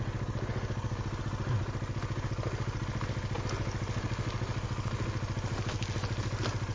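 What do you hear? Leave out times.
Dirt bike engine running with a steady low note while the bike picks its way down a rocky, rutted trail, with clatter and knocks from the rough ground.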